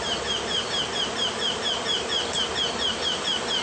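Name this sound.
bird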